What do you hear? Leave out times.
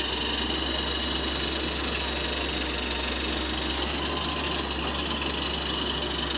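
Hitachi wheeled excavator's diesel engine running with a steady whine.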